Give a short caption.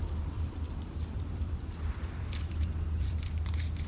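Steady high-pitched chorus of insects in the riverside trees, one unbroken shrill tone, over a constant low rumble.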